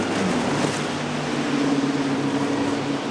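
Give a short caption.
Formula sport cruiser running at speed through choppy water: a steady engine drone over the rush of hull spray and waves.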